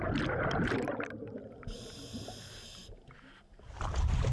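Shallow water splashing and gurgling, with a brief high shimmering sound about two seconds in. Near the end a loud low rumble of wind on the microphone sets in.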